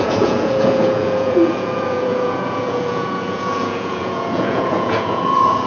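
Inside a JR West 321 series electric multiple unit's motor car, the train running along the track: a steady rail rumble with a thin whine from the traction motors that sags slightly in pitch. A single sharp click comes near the end.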